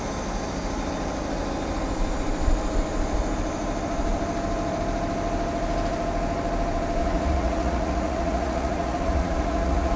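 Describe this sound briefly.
Inside the cab of a JR 415-series electric multiple unit drawing to a stop at a platform: a steady electrical hum.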